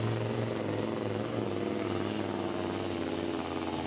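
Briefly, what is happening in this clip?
Diesel engine of a modified MAN pulling truck running flat out under heavy load as it drags a weighted sled, a loud, steady, unbroken drone.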